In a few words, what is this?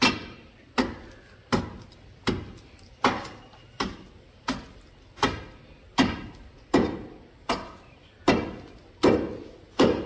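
kitchen tool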